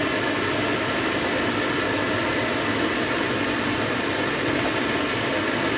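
A standing VR Sm3 Pendolino electric train's ventilation and cooling fans running with a steady whirring hiss and faint hum tones.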